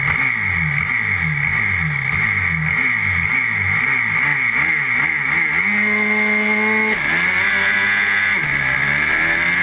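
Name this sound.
motorcycle engine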